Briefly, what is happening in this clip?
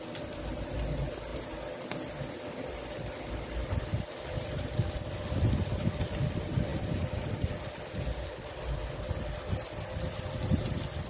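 Salmon steaks sizzling on a charcoal grill over open flames, a steady hiss with scattered crackles from the burning coals.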